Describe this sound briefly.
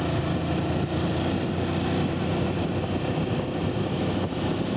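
Honda CG Titan 125 KSE motorcycle's single-cylinder four-stroke engine running steadily under way, its pitch rising and falling a little with the throttle, over a steady rush of wind and road noise.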